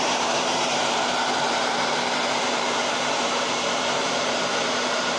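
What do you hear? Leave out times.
Hair dryer blowing steadily, aimed at a laptop screen to heat and soften the glue that holds the display.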